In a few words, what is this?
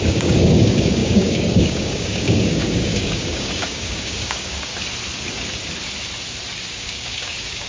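thunder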